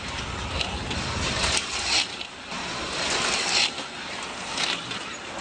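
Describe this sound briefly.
HO-scale AFX Tomy Super Racing Turbo slot cars running laps, their small electric motors whining in brief swells as the cars pass close by, again and again.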